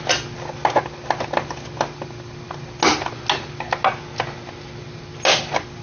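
Plastic push-pin fasteners on a 2015 Yamaha R1's front fairing clicking as their centres are pressed in: a string of small clicks, with two louder snaps about two and a half seconds in and near the end.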